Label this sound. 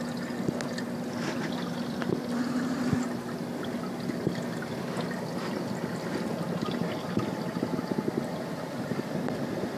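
aquarium water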